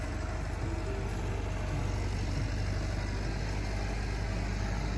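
A full-size farm tractor's diesel engine running steadily.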